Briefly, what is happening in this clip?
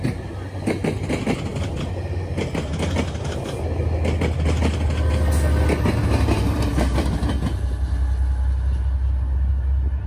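GO Transit commuter train of bilevel coaches passing close at speed: rumble and rhythmic clatter of the wheels over the rail joints.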